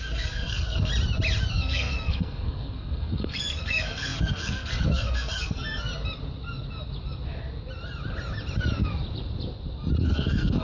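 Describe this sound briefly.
Rubber squeaky dog toy squeaking over and over in quick runs as a Staffordshire bull terrier puppy chews it, with short pauses between runs.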